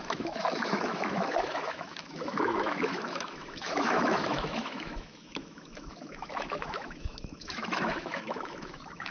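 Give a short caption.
Kayak passing through a shallow riffle: river water rushing and splashing against the plastic hull in uneven surges.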